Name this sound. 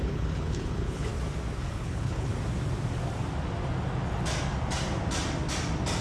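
engine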